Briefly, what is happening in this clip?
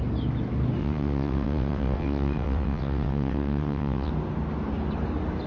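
A motor vehicle's engine running steadily: a continuous low hum and rumble with road noise, with a few faint high chirps above it.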